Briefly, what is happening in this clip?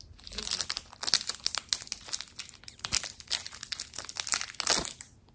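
Thin clear plastic wrappers crinkling and tearing as packets of modelling clay are unwrapped by hand.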